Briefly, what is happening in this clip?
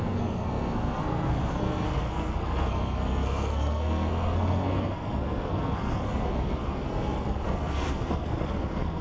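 Motorcycle being ridden through traffic: steady wind rush on the bike-mounted camera's microphone with the engine running beneath, plus passing road traffic.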